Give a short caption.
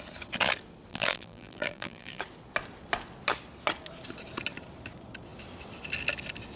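Hatchet chopping and splitting a dry branch on a tree-stump chopping block.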